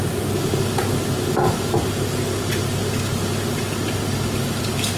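Diced potato going into a pot of leeks sweating in oil, with two sharp knocks against the pot about one and a half and two seconds in and a few light clicks near the end, over a steady low hiss.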